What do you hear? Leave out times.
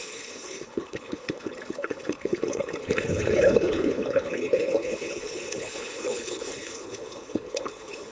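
Scuba breathing recorded underwater.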